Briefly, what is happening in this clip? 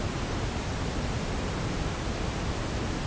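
Steady pink noise.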